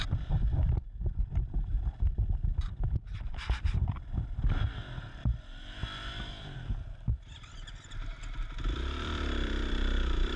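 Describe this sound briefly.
Dirt bike engine running and revving while being ridden over rough, rocky ground.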